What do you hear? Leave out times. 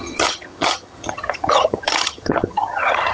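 Close-miked eating sounds: quick wet mouth clicks and smacks, sucking and slurping, as a soft yellow filling is sucked out of plastic test tubes and chewed.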